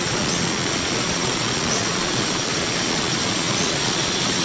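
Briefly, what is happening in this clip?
Jungle ambience: a river running over shallow rapids as a steady rush.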